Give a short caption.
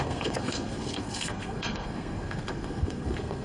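Paper envelopes and cards being handled and shuffled by hand.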